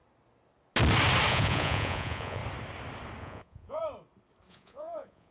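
A live fragmentation hand grenade detonating: one sharp, very loud blast with a rumble that dies away over a few seconds and cuts off abruptly. Two short calls follow about a second apart.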